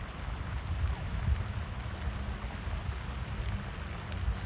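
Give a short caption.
Pond fountain's jet of water falling back onto the pond surface: a steady, rain-like splashing with an uneven low rumble underneath.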